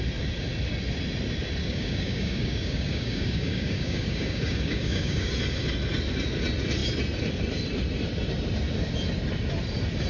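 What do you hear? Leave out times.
Freight cars of a passing freight train rolling by at speed: tank cars and covered hoppers rumbling and rattling, with wheels clicking over the rail joints.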